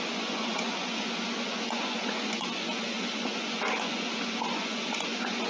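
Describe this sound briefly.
Scattered computer mouse clicks, a few at a time at irregular gaps, over a steady hiss and low hum.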